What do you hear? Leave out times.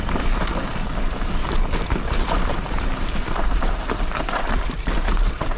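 Electric mountain bike riding fast over a dirt and dry-leaf forest singletrack: steady tyre noise with frequent sharp knocks and rattles from the bike over the rough ground, under a heavy low wind rumble on the camera's microphone.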